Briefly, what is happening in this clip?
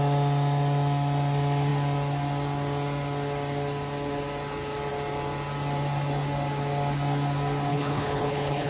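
Two-stroke petrol chainsaw engine running at a steady high speed of about 8,500 rpm under load on a test dynamometer, a steady buzzing tone.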